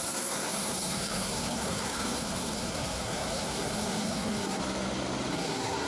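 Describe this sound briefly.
Helicopter taking off and flying away: rotor and engine running steadily with a high whine.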